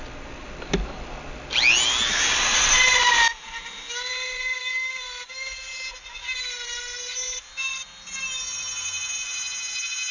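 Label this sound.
rotary tool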